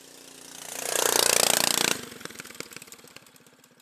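Off-road go kart's engine driving past: it grows louder, is loudest about one and a half seconds in, dropping in pitch as it passes, then fades away.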